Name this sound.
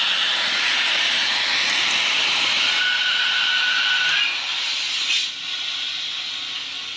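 model train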